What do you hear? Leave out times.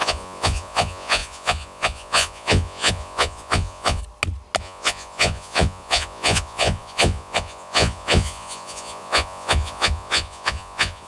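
Small hand hatchet chopping a wooden spatula blank against a log chopping block.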